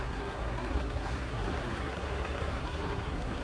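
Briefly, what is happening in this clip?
Land Rover Discovery 2's engine idling steadily, heard from inside the cabin as a constant low hum.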